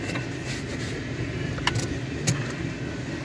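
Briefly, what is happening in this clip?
Freight train of double-stacked container cars rolling past, a steady low rumble heard from inside a car, with a few sharp clicks.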